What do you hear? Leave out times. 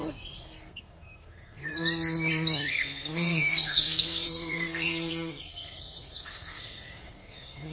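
Birds chirping and singing.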